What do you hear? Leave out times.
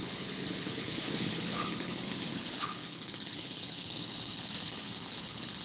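Slow traffic on a steep wet downhill bend: heavy diesel trucks running close by, mixed with passing motorcycles and cars, as a steady rumble.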